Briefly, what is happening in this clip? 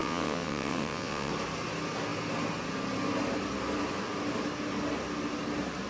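Cast stretch-film production line and its automatic winder running in the factory: a steady, dense mechanical noise with constant hum tones through it, unchanging throughout.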